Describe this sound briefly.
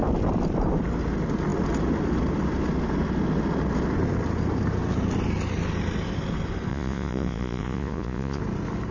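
A vehicle engine, most likely a motorcycle's, running while it is ridden along a rough road, with wind rumbling across the microphone.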